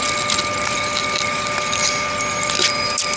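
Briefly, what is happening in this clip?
Scattered light clicks, taps and rustles from handling an RC jet's foam-cradled wing and a clear plastic strip on a workbench.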